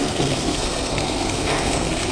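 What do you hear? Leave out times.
Chilli-and-curd gravy sizzling steadily in a nonstick kadai as fried fish pieces are slid in from a plate.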